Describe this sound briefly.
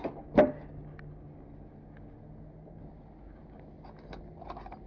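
Steel rear-door latches of a semi-trailer being worked by hand.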